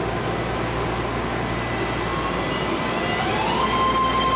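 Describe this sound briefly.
BART train arriving at an underground station platform.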